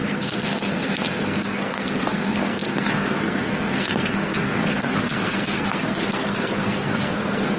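Donkey biting and chewing dry tobacco plant stalks: faint, scattered crunching and crackling of dry stems, with one sharper crack about three and a half seconds in.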